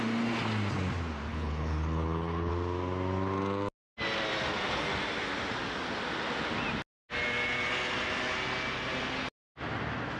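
Road traffic: a motor vehicle's engine running, dipping and then rising steadily in pitch as it accelerates, followed by the rush of passing traffic. The sound cuts out to silence three times, briefly each time.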